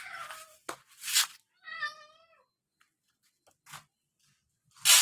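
A domestic cat meows, one wavering cry about one and a half seconds in, among short scuffing noises; the loudest sound is a half-second rush of noise near the end.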